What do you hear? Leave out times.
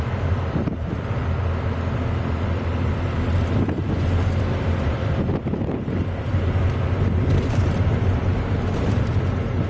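12-valve Cummins 5.9-litre inline-six turbo diesel running at a steady cruise under the load of a bulldozer on the trailer, heard from inside the pickup's cab as a low, even drone over road noise.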